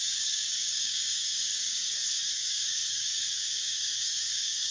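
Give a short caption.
Loud, steady insect chorus, a continuous high-pitched drone in several bands. A few faint clicks and rustles come through it.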